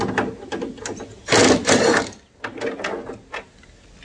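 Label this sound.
cordless driver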